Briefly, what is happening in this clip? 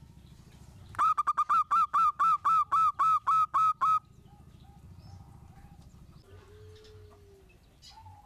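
Zebra dove (perkutut) calling.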